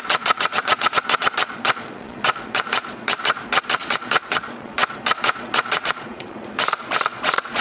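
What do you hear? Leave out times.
G&G TR16 MBR 308WH electric airsoft rifle (AEG) firing strings of rapid sharp shots, some in quick bursts.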